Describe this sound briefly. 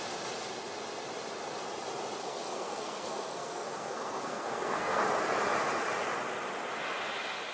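Sea surf breaking on a pebble beach.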